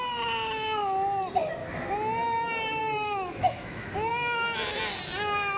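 Infant crying hard in three long wails, each about a second and a half and falling in pitch at its end, with quick breaths between, in distress as its head is shaved with a razor.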